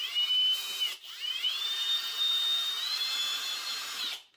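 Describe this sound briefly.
Cordless drill with a 1/8-inch bit boring through the hard plastic base of a toy.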